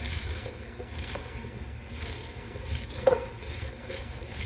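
Kitchen knife cutting kernels off an ear of fresh corn into a bowl, a series of short scraping strokes of the blade down the cob, with one sharp clink about three seconds in.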